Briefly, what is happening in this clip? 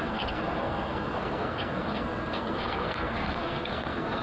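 Steady engine and road noise inside the cabin of a moving bus.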